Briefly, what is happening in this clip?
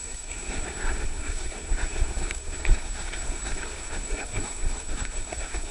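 Snowboard riding over chopped-up, tracked piste snow, heard through a body-worn action camera: a low rumble with irregular knocks and scrapes from the board.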